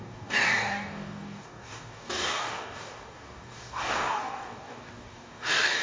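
A man breathing forcefully with effort, four sharp exhales spaced about a second and a half to two seconds apart. Each breath is pushed out with a rep of a bent-over raise with weight plates.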